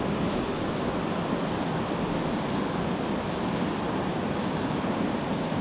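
River water rushing over stones: a steady, even rush.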